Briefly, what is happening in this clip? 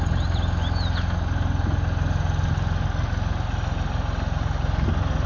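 Tractor diesel engine running steadily under load as it drags a trenching blade through the soil.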